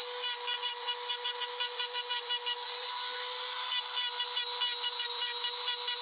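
Hand-held electric rotary engraving tool running at a constant high speed, a steady motor whine with a gritty hiss as its bit grinds lines into a dark stone slab.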